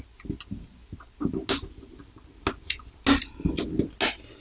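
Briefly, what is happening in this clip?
Small irregular clicks and taps of a Samsung Galaxy S24 Ultra's internal cover plate, which carries the wireless charging coil, being worked loose at its edge by fingers and lifted off the phone.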